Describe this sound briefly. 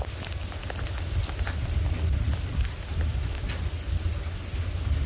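Rain falling steadily in a thunderstorm, with many sharp drop hits close by and a low rumble underneath.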